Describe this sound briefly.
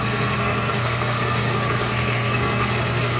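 Metal lathe running with its chuck spinning while a shaft is turned down.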